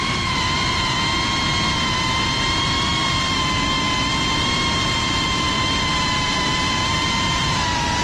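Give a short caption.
FPV drone's brushless motors and propellers whining steadily.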